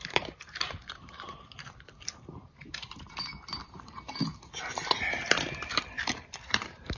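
A small dog crunching dry kibble from a ceramic bowl: a run of quick, irregular crunches and clicks, busiest about four and a half seconds in.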